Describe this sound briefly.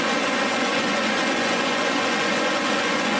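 Steady, even rush of water from a cascading three-tiered waterfall.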